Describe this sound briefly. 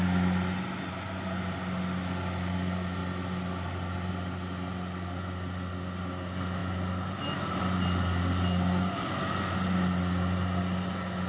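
Kubota DC-70 combine harvester running steadily while harvesting rice, its diesel engine and threshing machinery giving a continuous low hum with small swells in level.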